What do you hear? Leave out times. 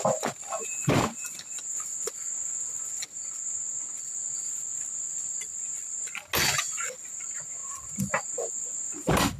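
Oil palm fruit bunches thudding irregularly as they are dropped into a rattan basket and onto a truck bed.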